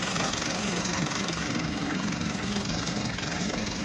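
Euro Ford 5880 tractor's diesel engine running steadily.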